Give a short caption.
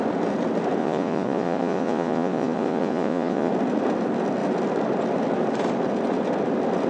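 Inside the cabin of an Airbus A321-211 during the takeoff roll: the CFM56 engines at takeoff thrust make a loud, steady rushing roar, along with the rumble of the wheels on the runway.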